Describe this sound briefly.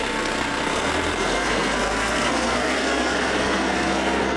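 Yanmar YT359 tractor's diesel engine idling steadily.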